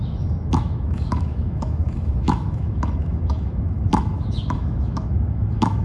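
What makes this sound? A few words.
clicks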